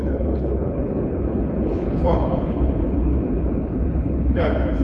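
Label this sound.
voice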